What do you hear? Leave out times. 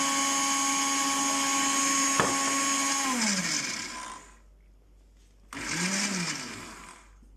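Countertop blender motor grinding soaked brown rice and beans into a thick dosa batter with very little water.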